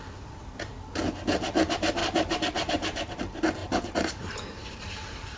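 Short stiff scrub brush rubbed quickly back and forth on watercolour paper, several strokes a second, lifting and softening the paint at the edge of a painted stone. The scrubbing starts about a second in and stops a little past halfway.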